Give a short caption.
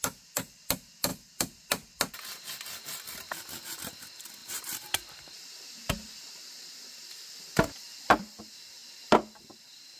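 Hammering on wood.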